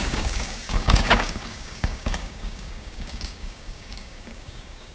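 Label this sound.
footsteps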